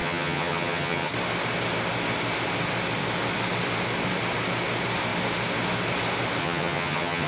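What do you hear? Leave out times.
Steady, even rushing noise with no breaks or separate events.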